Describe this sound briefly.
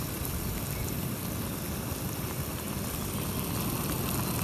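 Steady hiss of a Meva Spark gas canister stove's burner, with water boiling in a metal pot set on it.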